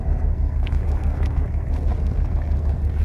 Sahurs, France - Boat
A boat is passing by on the Seine river and an hopper dredger is cleaning constantly the river bed.